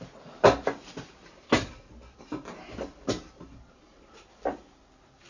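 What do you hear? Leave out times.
Sharp metallic knocks and clinks of hand tools and parts being handled on an alloy engine block.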